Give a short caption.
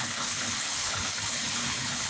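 A steady hiss of background noise.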